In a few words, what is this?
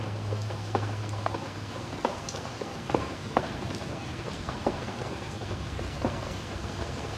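rain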